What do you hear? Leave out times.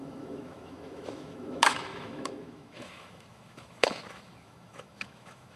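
A softball being hit and caught.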